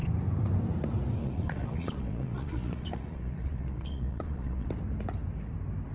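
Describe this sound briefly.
Pickleball paddles hitting a plastic pickleball in a rally: sharp, hollow pops at irregular intervals, some loud and close, others fainter, over a low steady background.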